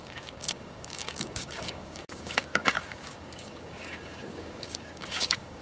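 Moist crackling and squishing of hands packing a crushed walnut and grated onion stuffing into a raw duck's cavity and pressing on the stuffed bird. The noises come as irregular short crackles.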